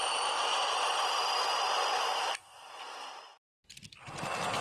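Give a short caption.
Model trains running on the track: the small electric motor whines while the wheels clatter over the rails, and the whine rises slowly in pitch. The sound drops out several times for a moment.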